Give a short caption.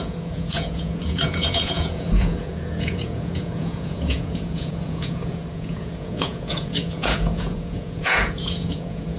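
Steel fork and knife tapping, clinking and scraping on a porcelain plate while cutting fried sole off its bones: scattered light clicks with a few louder clinks, over a faint steady low hum.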